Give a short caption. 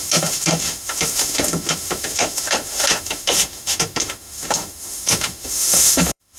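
Hand wrench and ratchet clicking and metal tools clinking as a snowmobile engine-mount bolt and nut are worked loose.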